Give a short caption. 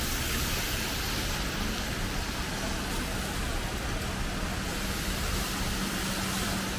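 Steady street traffic noise on wet roads: an even hiss over a low rumble.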